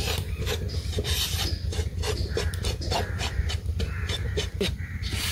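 Gram flour (besan) being stirred and scraped around a pan as it roasts in a little oil on a low flame: an irregular run of short scrapes.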